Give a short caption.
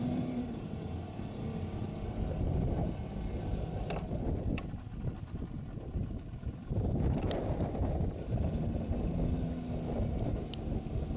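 Strong gusty wind buffeting the microphone over the low, steady running of a small boat's motor, with choppy water splashing against the hull and a few sharp knocks.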